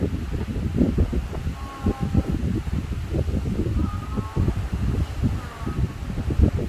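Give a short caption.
An uneven low rumble of moving air buffeting the microphone, with a few faint short tones in the background.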